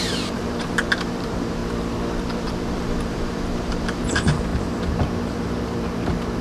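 A cordless drill whirs briefly and winds down about half a second in. Then come scattered light clicks and knocks as a wooden ramp is handled and set against the coop door, over a steady background hum.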